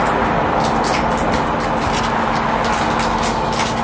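Steady room hiss with a low hum under it, and a few faint light taps and rustles from a framed picture being pressed against a wall.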